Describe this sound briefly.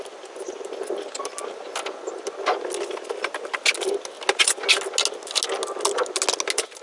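Close-miked food being handled with chopsticks.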